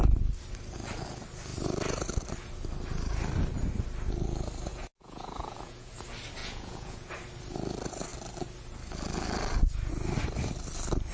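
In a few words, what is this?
cat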